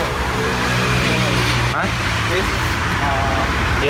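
Steady low hum of a running motor, with a short sharply rising voice sound about two seconds in and a brief murmur of voice near the end.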